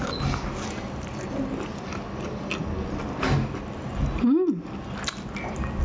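Close-miked eating: a cheese-filled pandesal being pulled apart and chewed, soft bread and mouth sounds with small clicks. A brief hummed 'mm' about four and a half seconds in.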